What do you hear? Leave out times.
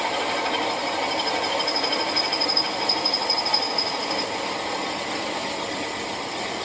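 Pet and fish feed extruder running, its electric motors and screw making a steady mechanical noise.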